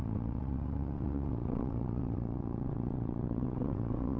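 Suzuki DR-Z400 supermoto's single-cylinder four-stroke engine running steadily under way, a loud, even rumble from the rider's own bike.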